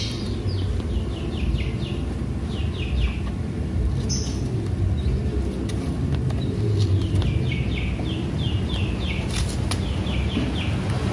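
A small bird calling in quick runs of short descending notes, several a second, over a steady low background rumble. Twice there is a short scratchy rasp as paper masking tape is pulled off its roll.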